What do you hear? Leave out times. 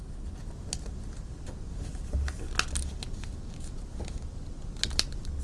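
A sheet of paper being folded and creased by hand, with irregular crinkles and crackles as the folds are pressed flat. There are occasional low bumps from hands on the table.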